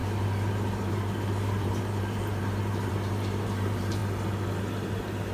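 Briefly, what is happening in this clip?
Aquarium pump humming steadily, a low even hum with a faint hiss above it and a couple of faint ticks.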